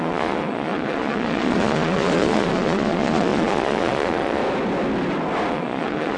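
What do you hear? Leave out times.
Steady jet engine noise from a formation of military jets flying overhead, swelling and easing slowly.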